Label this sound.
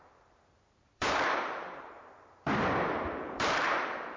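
pistol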